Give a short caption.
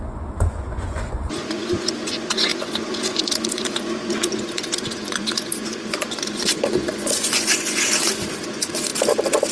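Crinkling and rustling of a small clear plastic bag as it is handled and cut open with a box cutter, with scattered sharp clicks of small plastic parts.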